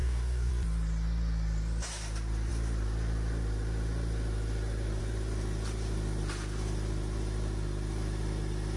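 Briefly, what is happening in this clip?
2021 Suzuki Hayabusa's 1340 cc inline-four on its stock silencer, starting up and running at a steady idle.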